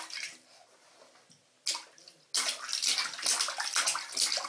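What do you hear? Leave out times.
A baby splashing bathwater with his hands in a plastic infant tub: several spells of quick slapping and sloshing, with short quiet lulls between.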